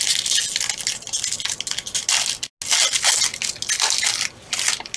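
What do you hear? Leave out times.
A Panini Prizm football card pack's wrapper being torn open and crinkled by hand.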